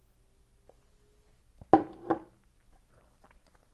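Tarot cards being handled: two sharp snaps of the cards about two seconds in, then light clicks and rustles as a card is drawn from the deck.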